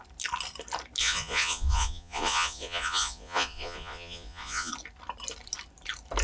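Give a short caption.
Close-miked wet chewing and slurping of saucy cheese carbonara Buldak noodles: a dense, uneven run of sticky mouth clicks and smacks.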